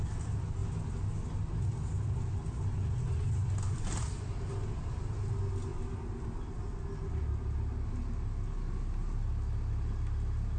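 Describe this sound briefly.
Bus diesel engine running and the body rattling, heard from inside the lower deck while riding in traffic.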